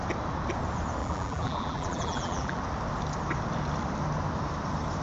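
Steady outdoor background noise, with a brief high twittering of a small bird about two seconds in and a few faint clicks.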